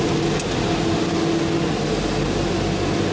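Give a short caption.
Steady hum heard from inside a car creeping through the carriages of a Eurotunnel shuttle train: the car's low-speed running mixed with the carriage's ventilation, with one held tone.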